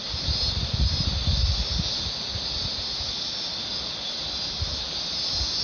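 A chorus of cicadas droning steadily and high-pitched from the trees, with a few low rumbles in the first two seconds.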